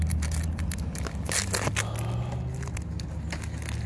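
A foil Magic: The Gathering set booster pack being torn open and its wrapper crinkled, in a run of short crackles that are thickest about halfway through. A low steady rumble runs underneath.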